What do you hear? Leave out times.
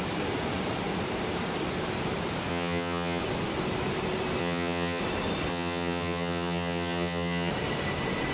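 Long container freight train passing close along the platform: a steady rolling noise of wagon wheels on the rails, with a faint high whine at times.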